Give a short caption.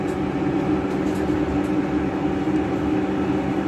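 A steady mechanical hum with a few fixed tones and scattered light clicks.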